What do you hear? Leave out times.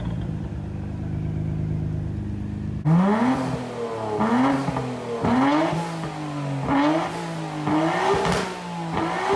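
Nissan Skyline R34 GT-R V-Spec's RB26DETT twin-turbo straight-six revving through a Tomei titanium straight-pipe exhaust.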